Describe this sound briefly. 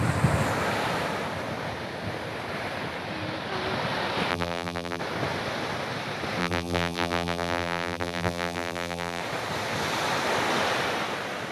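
Sea waves breaking and washing up a sandy beach, with wind buffeting the microphone in low rumbles.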